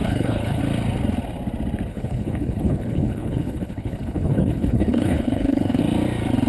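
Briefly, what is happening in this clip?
Dirt bike engine revving up and down unevenly as it climbs a steep, rocky single-track trail, with knocks and clatter from the rocks.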